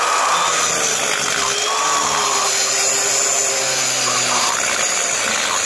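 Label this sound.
angle grinder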